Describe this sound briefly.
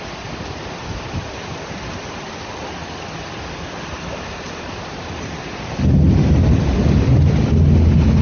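Heavy rain falling steadily.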